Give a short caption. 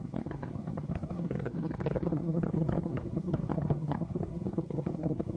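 Space Shuttle Discovery's solid rocket boosters and main engines during ascent: a continuous low roar full of dense crackle, growing slowly louder.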